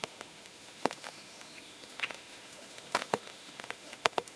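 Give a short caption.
Spring rain on a forest pond: drops tapping irregularly and sharply over a soft steady patter, with trilling calls in the background that come and go.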